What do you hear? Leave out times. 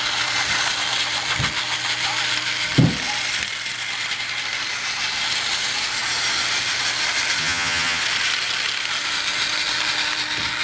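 Motorized Thomas & Friends TrackMaster toy train running on plastic track: a steady whir from its small battery motor and gears.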